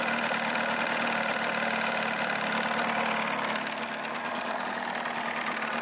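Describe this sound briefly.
A 1979 Evinrude 35 hp two-stroke outboard running steadily with its cowling off, loud at about 92 dB on a meter.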